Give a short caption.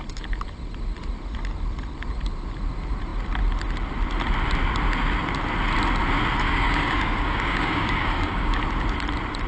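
Skis sliding over snow, with wind rushing over a helmet-mounted GoPro Hero2 camera.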